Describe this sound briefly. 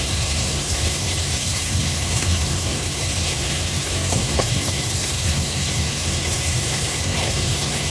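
Chopped beef offal for papaitan goes into a hot pan with sautéed garlic, onion and ginger.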